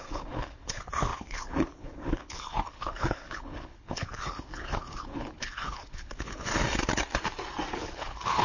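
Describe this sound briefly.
Bites into a block of freezer frost and crunchy chewing close to the microphone, a dense run of short crunches.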